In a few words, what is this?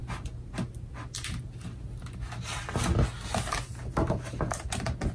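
book page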